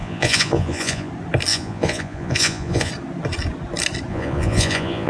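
Metal spoon scraping and stirring a thick cornstarch-and-shampoo paste on a plate, in repeated strokes about two a second.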